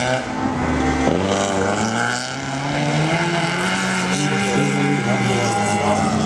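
Autocross race car engines revving hard on a dirt track, pitch climbing and dropping again and again through gear changes, with several cars running at once.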